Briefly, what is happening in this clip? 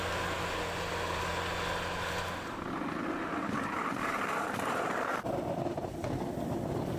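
Bobcat skid steer's diesel engine running steadily under load while pushing wet, heavy snow with a box pusher.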